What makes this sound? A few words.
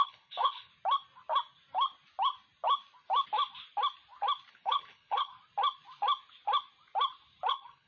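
waterhen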